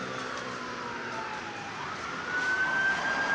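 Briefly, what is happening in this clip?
A siren wailing.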